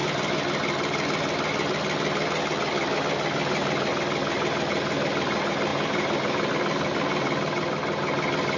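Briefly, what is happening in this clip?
Heavy farm machine's engine running steadily at a constant speed.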